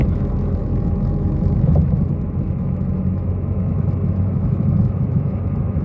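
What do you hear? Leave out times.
City bus in motion heard from inside the cabin: a steady low engine and road rumble, with a drivetrain whine that slowly shifts in pitch and a few sharp rattles or knocks.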